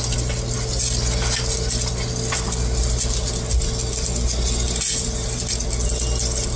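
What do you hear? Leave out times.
Butter melting in a small nonstick skillet, crackling faintly, with scattered light clicks of a knife tapping and scraping the pan over a low steady hum.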